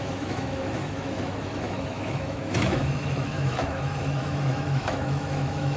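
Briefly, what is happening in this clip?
Pastry sheeter switched on.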